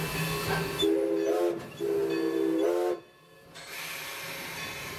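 Steam whistle of 2-6-0 steam locomotive #11 blown twice, each blast about a second long and rising slightly in pitch as it ends, over the steady hiss and hum of the locomotive cab.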